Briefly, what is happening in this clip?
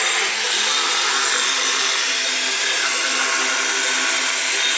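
Corded electric angle grinder cutting into a block of white stone: loud, steady grinding that holds throughout.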